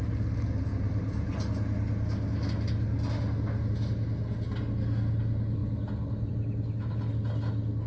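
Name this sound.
vehicle engine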